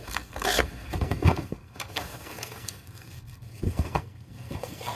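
Cardboard and hard plastic packaging being handled: rustling, scraping and a few knocks as blister-packed knife sets are pulled out of a cardboard carton.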